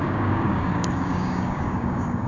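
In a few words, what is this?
vehicle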